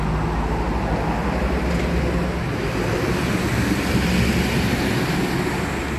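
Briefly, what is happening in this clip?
Road traffic on a town street: cars and a truck driving past, the engine and tyre noise swelling and fading as each vehicle goes by.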